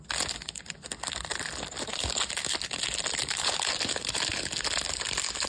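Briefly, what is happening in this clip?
Clear plastic wrapper of a trading card pack being torn open and crinkled by hand.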